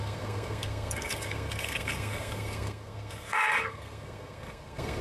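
Water pouring and trickling while camp dishes are washed, with faint light clinks and one brief louder sound about three and a half seconds in.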